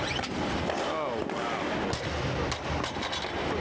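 Loaded barbell with rubber bumper plates, 140 kg, dropped from overhead after a power snatch, hitting the platform about two seconds in and bouncing, among other sharp clanks and voices.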